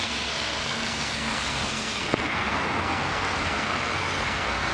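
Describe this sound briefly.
Steady rushing noise of rain and traffic on a wet street.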